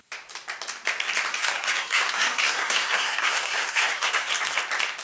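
Audience applauding: a few scattered claps at first, swelling to full applause about half a second in and holding steady, then dying away at the end.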